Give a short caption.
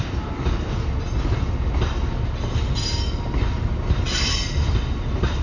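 Slow-moving freight train of open box wagons loaded with aggregate rolling past, with a steady low rumble and wheel clatter.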